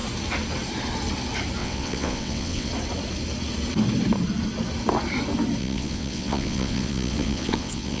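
Close-up eating sounds: a metal spoon scraping and digging through a clear plastic tub of powdery white food, with scattered short clicks and crackles and a louder stretch about halfway through, over a steady low rumble.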